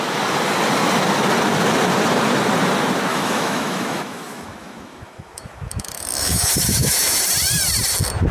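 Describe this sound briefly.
Outdoor wind and water noise.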